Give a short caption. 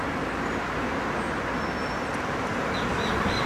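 Steady road traffic, cars swelling past one after another.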